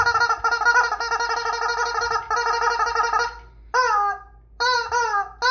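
Squeezed rubber chicken toy shrilling: one long, warbling squeal of about three and a half seconds, then several short squawks, each rising and falling in pitch.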